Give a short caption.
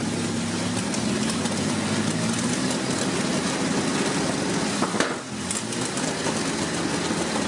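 Big multi-cylinder engine of a vintage racing car running through short open stub exhausts, idling unevenly with the revs rising and falling.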